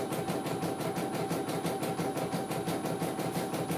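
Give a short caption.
CNY E900 computerized embroidery machine stitching a design: steady, rapid needle strokes over a motor hum as the hoop carriage moves the fabric. This is a test stitch-out, with the machine running smoothly.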